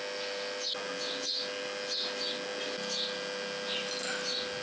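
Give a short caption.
A modified microwave-oven transformer humming steadily under load as it drives a homemade copper-wire soldering tip. Scattered short crackles come from the solder joint as the flux sizzles.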